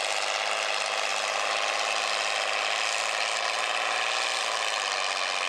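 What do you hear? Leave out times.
Farmall 460 tractor engine under full load, pulling a weight-transfer sled.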